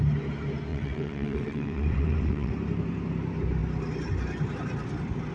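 Forklift engine running with a steady low rumble as it moves a load.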